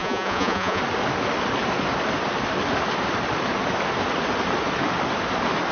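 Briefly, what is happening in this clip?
Creek water rushing steadily over rocks in a shallow riffle, a constant even hiss with no break.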